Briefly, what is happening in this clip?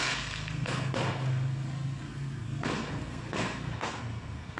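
Aerial fireworks bursting overhead.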